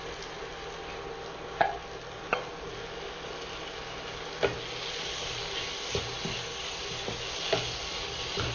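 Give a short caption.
Prawns stirred into a thick onion-tomato masala in a nonstick frying pan, with the spatula scraping and clicking against the pan over a steady sizzle.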